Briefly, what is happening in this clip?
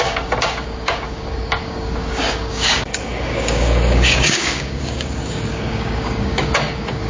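Metal hand tools and bolts clinking and knocking against the steel subframe and lower control arm, in irregular clusters of sharp clicks, while the control-arm mounting bolts are fitted.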